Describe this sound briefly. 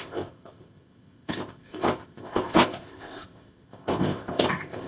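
Objects being handled and rummaged through close to the microphone.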